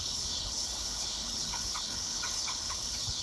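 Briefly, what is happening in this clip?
Rooster clucking: a scatter of short, soft clucks.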